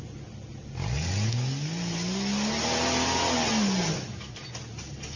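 A 4x4's engine idling, then revved hard about a second in as the vehicle climbs a rock ledge, its pitch rising and then falling away near four seconds, with a loud hiss over it while it is on the throttle.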